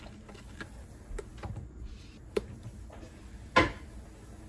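Small knife slicing an eggplant held in the hand, and the pieces set into a wooden steamer box: scattered soft cuts and light knocks, the loudest a little before four seconds in.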